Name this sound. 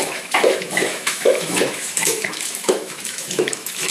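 dog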